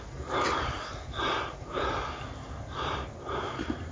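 A person breathing hard with effort: a run of faint breaths in and out, about one every half second to second.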